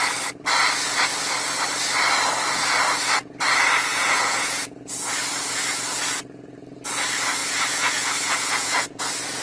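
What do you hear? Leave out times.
Airbrush spraying paint.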